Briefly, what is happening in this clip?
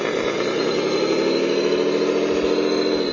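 Radio-controlled model wheel loader and excavator working: a steady whine from their electric motors and gearing that sags in pitch and comes back up several times.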